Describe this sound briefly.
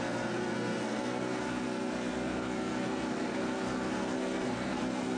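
Small 150cc mini buggy engine running steadily at an even pitch, with a noisy hiss over it.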